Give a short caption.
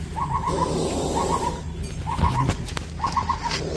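A bird calling repeatedly.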